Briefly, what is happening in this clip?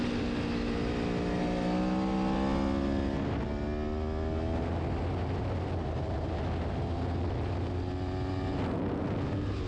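Aprilia Tuono V4 Factory's V4 engine at racing speed, its pitch climbing under acceleration and dropping at each gear change.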